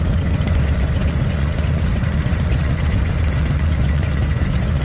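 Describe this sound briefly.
Motorcycle engine running with a steady, low pulsing rumble.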